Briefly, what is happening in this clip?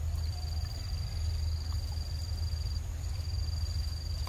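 Outdoor ambience.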